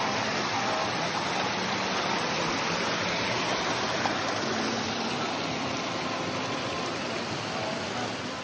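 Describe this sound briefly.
Creek water rushing steadily down a small cascade over rock ledges.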